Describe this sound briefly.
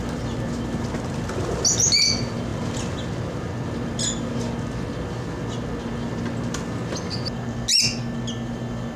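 Pet lovebirds giving short, high-pitched chirps in scattered bursts.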